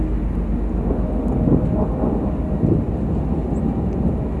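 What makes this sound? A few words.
thunder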